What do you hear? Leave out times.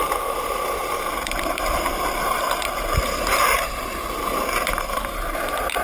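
Skateboard wheels rolling over wet pavement: a steady watery hiss, with many scattered sharp clicks and a few louder swooshes.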